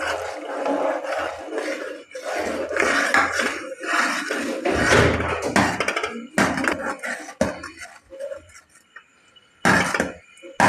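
Cornstarch slurry poured into simmering fish stock in a metal saucepan, then a metal spoon stirring, scraping and clinking against the pan, with a few sharper clinks near the end.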